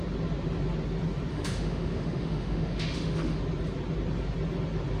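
Steady low room hum with two sharp clicks, about a second and a half apart.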